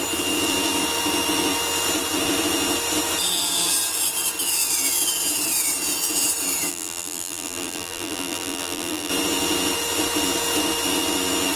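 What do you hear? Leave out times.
Electric wet tile saw cutting a glass bottle.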